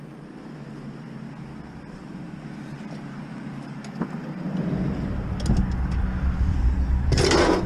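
Minivan's sliding side door being opened: a low rumble sets in about halfway through, followed near the end by a loud half-second rush of noise as the door runs back along its track.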